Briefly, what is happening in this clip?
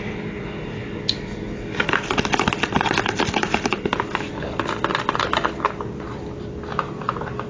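Plastic containers being handled.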